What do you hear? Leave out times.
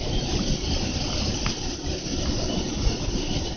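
Praying mantis chewing a live Dubia roach.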